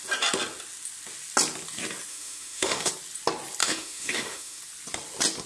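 Metal spatula stirring and scraping a dry leafy fry of greens, moong dal and coconut powder around an aluminium kadai, in irregular strokes with a couple of short pauses. A faint frying sizzle runs underneath.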